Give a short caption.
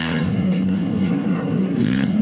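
Engines of several modified front-wheel-drive race cars running around a dirt track.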